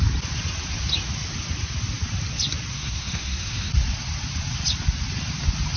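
Outdoor rural ambience: wind buffeting the microphone in an uneven low rumble, with a few short high chirps scattered through and one sharp click about two and a half seconds in.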